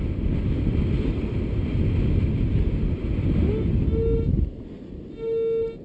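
Strong wind buffeting the microphone, dropping away about four seconds in. Near the end a Minelab Sovereign GT metal detector gives a short beep, then a longer one of the same pitch: its signal tone for a buried coin.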